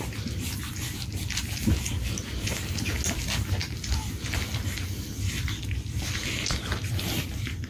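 Pug puppies wrestling and play-biting on their mother in a fabric dog bed: quiet scuffling, rustling and mouthing, with a soft thump about one and a half seconds in.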